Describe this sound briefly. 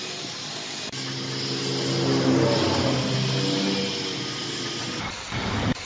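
Electric angle grinder with a sanding disc working the carved hardwood table, heard as a string of short clips that cut abruptly from one to the next. The grinding hiss changes in pitch as the disc bears on the wood.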